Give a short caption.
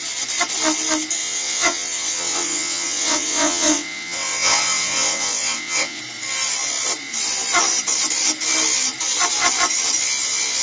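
Wood lathe turning a large, very hard planewood bowl blank, with a carbide cutter scraping across the spinning face: a steady hissing, scraping cutting noise, broken again and again by short breaks as the tool comes off the wood.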